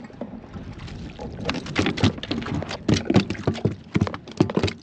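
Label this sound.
water splash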